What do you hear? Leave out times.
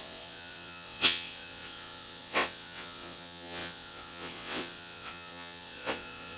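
Steady high-pitched insect chorus of crickets.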